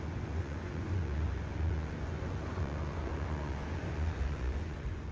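Steady low rumbling noise of a running vehicle, dipping briefly near the end.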